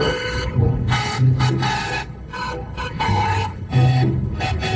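Tour bus's multi-tone 'telolet' horn playing a quick tune of short notes that jump between pitches, over low traffic noise.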